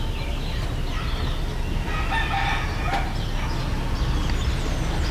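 A rooster crowing once, about two seconds in, over small birds chirping and a low steady rumble.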